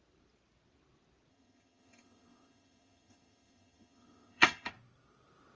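Two sharp clicks about a quarter of a second apart near the end, as a small bottle is handled at the glass. Before them there is only faint room tone with a few light ticks.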